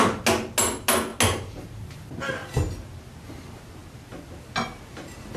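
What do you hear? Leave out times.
Hammer tapping on a motorcycle's front axle to drive it out of the wheel.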